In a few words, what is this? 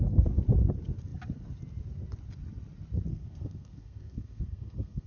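horse hooves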